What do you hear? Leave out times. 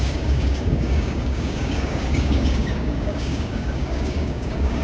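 Container freight train's wagons rolling past close by at steady speed: a continuous low rumble of wheels on rail.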